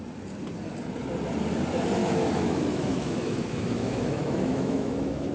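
A motor vehicle passing close by: its engine sound swells over about two seconds, holds, and eases off near the end.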